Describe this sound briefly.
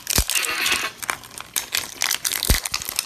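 Hard plastic capsule ball of a Mini Brands toy being twisted and pried at by hand: irregular sharp plastic clicks and cracks with crinkling, and a few heavier knocks.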